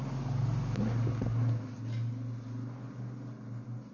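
A steady low hum, with two sharp knocks about a second in, as the recording phone is handled and turned.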